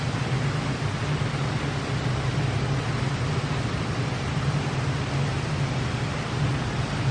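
Steady outdoor ambience beside a city water fountain: an even rushing noise over a constant low hum, with no distinct events.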